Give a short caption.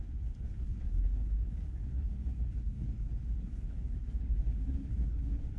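Outdoor ambience.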